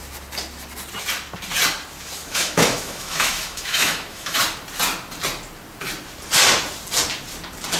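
Hand rubbing and smoothing rehydrated clay over a patch in an old wall: a run of short scraping strokes, about two a second, with one louder stroke near the end.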